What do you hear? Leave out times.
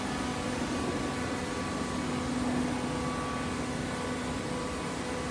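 Automatic horizontal hydraulic baler and its feed conveyor running as it compacts animal fiber, with a steady hum and whine.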